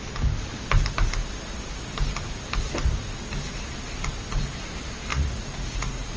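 Stylus writing on a tablet: faint, irregular light taps and clicks.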